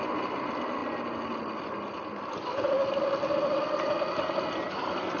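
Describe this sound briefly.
Sur-Ron X electric dirt bike under way.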